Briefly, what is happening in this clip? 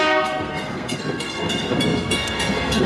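Diesel trains running close by.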